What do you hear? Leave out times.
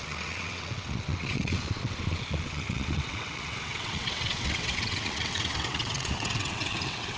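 De Havilland Tiger Moth biplane's Gipsy Major four-cylinder engine running as the aircraft rolls across the grass after landing.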